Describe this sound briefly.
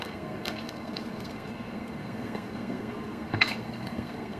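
Close-miked chewing of balut.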